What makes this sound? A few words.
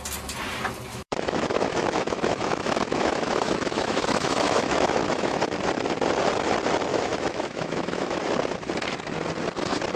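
car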